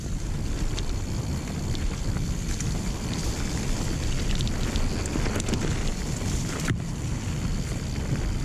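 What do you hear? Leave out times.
Wind buffeting the microphone and tyres rolling over dirt and dry leaves as a mountain bike descends singletrack, with scattered clicks and knocks from the bike over the rough trail.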